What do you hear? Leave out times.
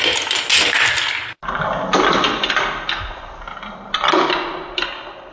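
Glass marbles rolling and clattering down a wooden marble run, a rapid stream of clicks and knocks as they hit the wooden track and each other.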